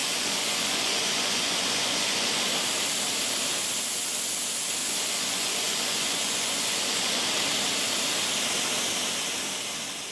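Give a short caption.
White noise played through an Edifier D12 Bluetooth stereo speaker with its front grille removed: a steady hiss. Its tone shifts several times, brighter or duller, as the bass and treble controls are turned.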